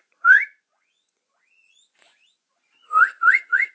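Guinea pig wheeking: short rising squeals, two about half a second apart at the start, then four in quick succession near the end.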